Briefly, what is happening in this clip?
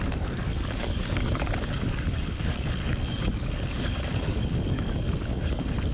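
Mountain bike descending a dirt singletrack trail: a steady rumble of tyres on dirt with scattered small rattles and clacks over rough ground, and wind noise on the microphone.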